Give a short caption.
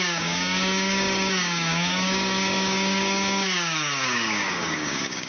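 Kawasaki TG28 28 cc two-stroke brush cutter engine revved from idle.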